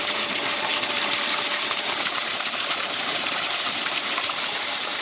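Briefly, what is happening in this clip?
Food-factory processing machinery giving a loud, steady rushing noise.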